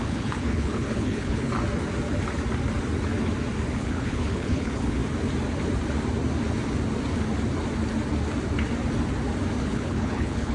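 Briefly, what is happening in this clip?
Water splashing steadily from a courtyard sculpture fountain, an even rushing wash with a few faint drips.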